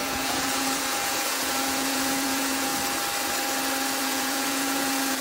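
Corded electric leaf blower running steadily: an even rush of air with a steady motor whine on top, loud enough to read about 106 dB on a sound level meter held beside it.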